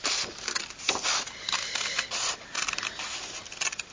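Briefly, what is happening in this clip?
A sheet of patterned paper being handled, with irregular rustles and crackles of the paper throughout.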